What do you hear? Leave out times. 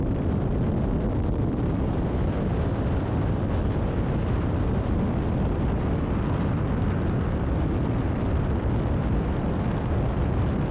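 Helicopter in flight heard from on board: a loud, steady rush of rotor and engine noise with wind on the microphone.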